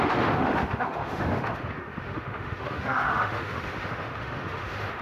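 Wind buffeting a phone's microphone on a moving motorcycle: a steady, dense rush of noise.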